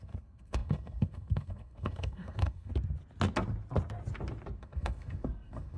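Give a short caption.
Phone charger plug tapping and scraping against a phone's casing as it is fumbled at the charging port.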